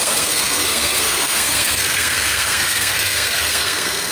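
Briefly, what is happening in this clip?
Postwar Lionel O-gauge trains running on a layout.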